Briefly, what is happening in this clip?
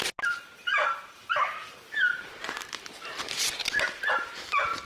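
Young Beagle Harrier hounds giving voice.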